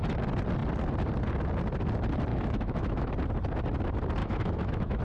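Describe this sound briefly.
Wind buffeting the microphone of a car moving at road speed, over steady road noise; loud and unbroken.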